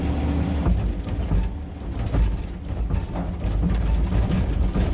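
Kubota SVL95 compact track loader's diesel engine running steadily under work, with several sharp knocks and clanks.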